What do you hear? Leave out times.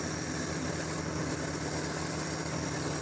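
Diesel engines of Kirovets K-700-series articulated tractors working hard, one dragging the other out of deep mud on a cable: a loud, steady heavy engine drone whose pitch steps up and down a few times as the revs change.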